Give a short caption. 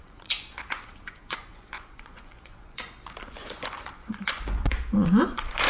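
Hard candy being sucked and moved around in the mouth: scattered sharp clicks and small crunches as it knocks against the teeth.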